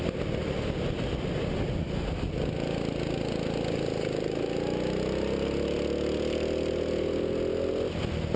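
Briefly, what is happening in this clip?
270cc four-stroke go-kart engine heard from on board, revving up again and again in long rising sweeps as the kart accelerates.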